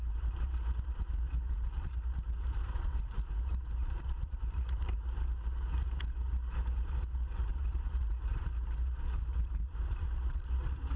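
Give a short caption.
Steady low rumble of wind and road noise on a bicycle-mounted GoPro Hero 3 Black camera while riding, with car traffic going by.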